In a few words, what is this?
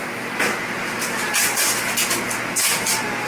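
clicks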